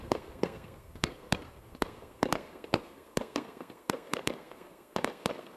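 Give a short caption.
Fireworks display: a rapid barrage of aerial shell bursts, with sharp bangs following close on one another.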